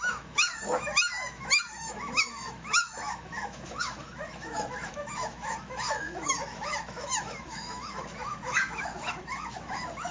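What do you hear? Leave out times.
A litter of three-week-old Doberman puppies play-fighting: a busy, overlapping stream of small growls, yips and squeaky whimpers, with frequent sharp clicks and scrabbling.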